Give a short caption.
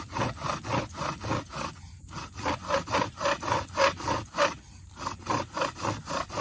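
Bow drill friction fire: a paracord bow spinning a mullein spindle back and forth in a cedar hearth board.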